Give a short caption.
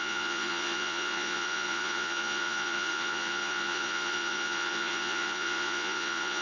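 Food processor motor running at a steady speed with a constant whine, blending a mayonnaise base while olive oil is slowly drizzled in to build the emulsion.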